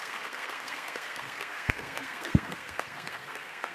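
Audience applauding steadily, with a couple of dull thumps about two to two and a half seconds in. The clapping thins out near the end.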